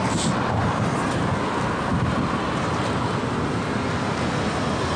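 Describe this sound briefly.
Wind buffeting the microphone over street traffic noise.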